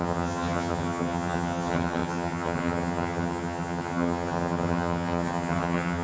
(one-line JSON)
{"title": "Poznan, balcony - cicadas during soccer game", "date": "2014-07-05 22:12:00", "description": "walking out to take a breather on a muggy evening. cicadas swarm the wild field, snatches of a soccer game commentary sneaking in from the apartment. sleepy night ambience over the Jana III Sobieskiego housing estate.", "latitude": "52.46", "longitude": "16.90", "timezone": "Europe/Warsaw"}